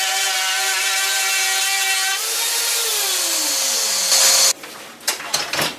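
Handheld plunge router on a circle-cutting jig, running with a steady whine as it cuts melamine board, then switched off about two seconds in, its pitch falling as the motor winds down. Near the end of that, a loud rush of noise cuts off suddenly, and a few knocks follow as the tool is handled.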